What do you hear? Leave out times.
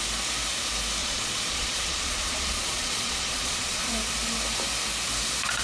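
Chopped vegetables sizzling steadily in a steel pot, with a wooden spoon stirring and knocking lightly against the pot now and then.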